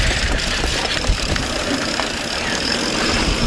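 Mountain bike riding down a dirt trail: tyres rolling over dirt with a low rumble, wind on the camera microphone, and a few light clicks and rattles from the bike.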